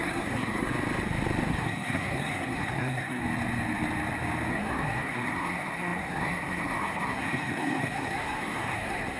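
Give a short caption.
SK modified race car's small-block V8 running hard at racing speed, heard from on board the car, its engine note rising and falling as it laps the oval.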